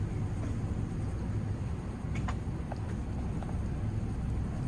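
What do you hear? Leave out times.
Supercat-class catamaran ferry's diesel engines running under power as it pulls away from the wharf.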